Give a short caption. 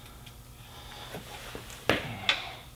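Hand tools clicking and clinking on metal as nuts come off a truck starter's wiring terminals, over a steady low hum.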